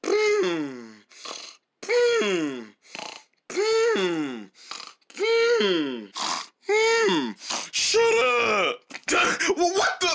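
A person's voice repeating a drawn-out vocal "dun", each one held and then falling in pitch, about seven times at roughly one-second intervals. Near the end it breaks into quicker, shorter sounds.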